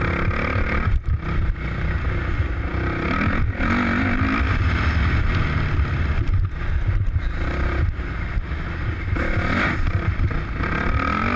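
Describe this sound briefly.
Dirt bike engine on the move.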